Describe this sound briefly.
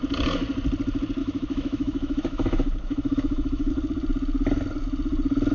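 An ATV's engine runs at a steady, moderate pitch while the quad is ridden along a dirt trail. A few short knocks sound in between.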